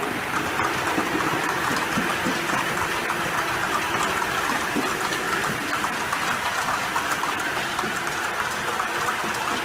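H0-scale model passenger coaches rolling along the track: a steady, faint rattle of many small wheel clicks.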